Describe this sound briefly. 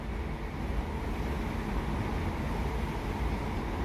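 Inside a British Rail Class 150 Sprinter diesel multiple unit under way: steady running rumble from the wheels, track and underfloor Cummins diesel.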